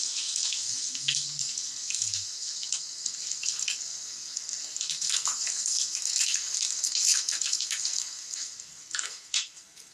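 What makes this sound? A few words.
rain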